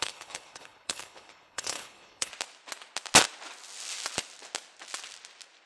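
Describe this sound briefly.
Weco Metropolis 101-shot firework battery firing: rapid runs of sharp launch bangs and bursts with crackle, in several volleys broken by short pauses.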